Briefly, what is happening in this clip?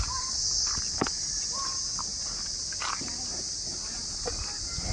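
Steady high-pitched insect drone over scattered footfalls of water buffaloes walking on dry dirt.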